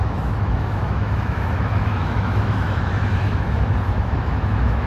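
Steady low rumble of wind buffeting the microphone, with a haze of outdoor traffic noise behind it.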